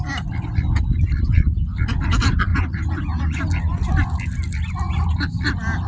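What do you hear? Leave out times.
A flock of ducks and coots calling on the water, many short overlapping calls and clicks, over a steady low rumble.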